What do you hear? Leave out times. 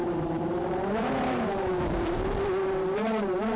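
The brushless motors and 5x4.5 propellers of a 250-size FPV racing quadcopter whine, recorded on board. The pitch keeps rising and falling with the throttle.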